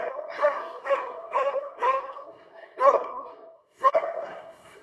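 A dog barking repeatedly, about eight barks: quick ones in the first two seconds, then spaced about a second apart, each ringing briefly in the room.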